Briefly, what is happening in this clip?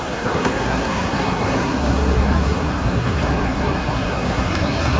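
Steady city traffic and road noise heard from a moving bicycle.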